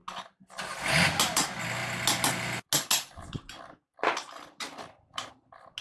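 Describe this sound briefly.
Irregular light metal clinks and taps as a thin steel bar is worked against a semi truck V-rod's end bearing and its flange.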